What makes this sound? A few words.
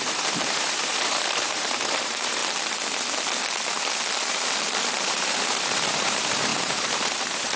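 rain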